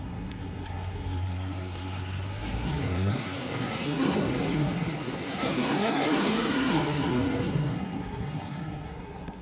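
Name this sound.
car engine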